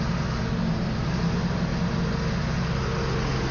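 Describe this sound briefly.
Fendt 926 Vario tractor's six-cylinder diesel engine running steadily, heard from inside the cab.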